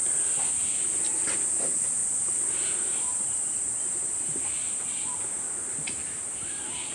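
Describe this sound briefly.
Steady high-pitched insect chorus, a continuous shrill drone, with faint short chirps recurring and a few small clicks.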